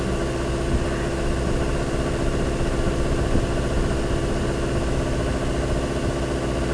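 Steady background hum: a constant low drone with a steady tone, running evenly throughout with no distinct events.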